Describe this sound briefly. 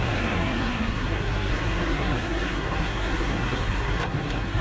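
Tow truck's engine idling steadily with a low, even hum.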